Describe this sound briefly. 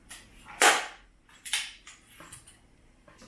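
Clicks and knocks from handling a Webley Alecto multi-pump air pistol and a metal pellet tin during reloading, a dozen or so irregular strokes.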